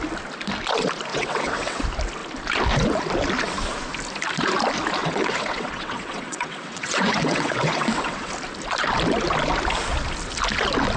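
Canoe paddle strokes on calm river water: a short splash and drip each time the paddle dips and lifts, about every two seconds.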